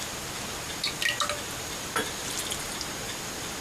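A few faint drips of hot sugar syrup falling into a glass canning jar of sliced peaches just after filling: light ticks about a second in and one sharper tick a second later, over a quiet background hiss.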